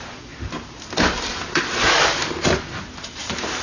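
Paperback workbooks being handled on a wooden tabletop: a few soft thumps as the books are set down, the loudest a little over a second in, and a brushing slide of a book across the wood around two seconds.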